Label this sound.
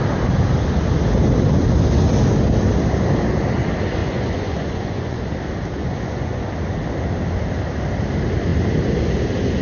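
ocean waves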